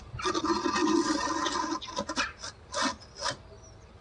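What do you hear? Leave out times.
Insulating firebrick scraping and rubbing against the wooden sides of a mitre box as it is pushed down into place.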